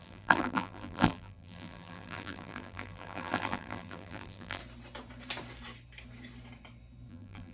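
Hands handling a small plastic device and its packaging: two sharp clicks about half a second in, then scattered rustling and a few lighter clicks and taps.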